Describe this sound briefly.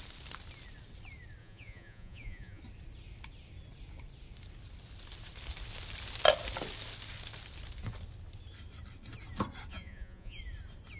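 Stew simmering in a lidded pot on a grill, a faint steady sizzle.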